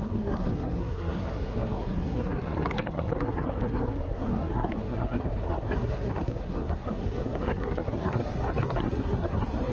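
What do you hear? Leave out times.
Steady, loud wind buffeting the microphone, with a faint steady hum underneath.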